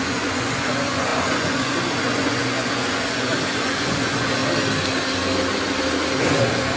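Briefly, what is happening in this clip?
Small electric motors and drives of radio-controlled model trucks and construction machines whirring steadily.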